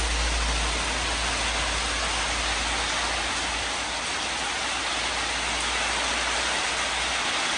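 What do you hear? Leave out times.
Steady rain, an even hiss throughout.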